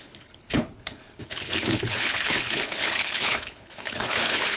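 Cellophane-wrapped packages crinkling and rustling as they are lifted and shifted in a cardboard box, with a sharp knock about half a second in.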